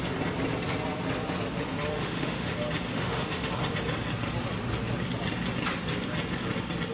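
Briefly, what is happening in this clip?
Steady engine noise with distant voices mixed in. It runs at an even level throughout, with no revs.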